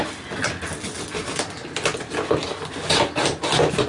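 Fingernails picking at and peeling the tape seal of a cardboard box: scattered clicks, scratches and crackles, the loudest a little before the end.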